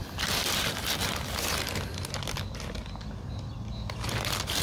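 Black plastic garbage bag rustling and crinkling as a hand handles it: a loud rustle about half a second in, lighter crackles after it, and another rustle near the end.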